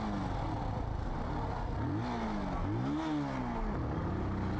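Benelli 300 cc motorcycle engine revving up and down several times at low road speed, its pitch rising and falling with the throttle, over a steady rushing wind and road noise.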